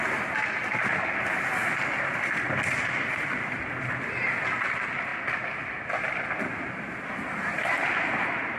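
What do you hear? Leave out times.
Ice skate blades scraping and carving across rink ice.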